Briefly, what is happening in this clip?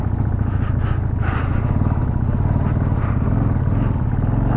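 Royal Enfield single-cylinder motorcycle engine running under way over a broken, rough road, with scattered knocks and rattles from the bumps.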